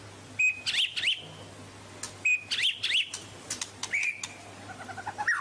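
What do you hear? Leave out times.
White-rumped shama singing loudly: a long run of short, varied whistled phrases and chattering notes with brief pauses between them.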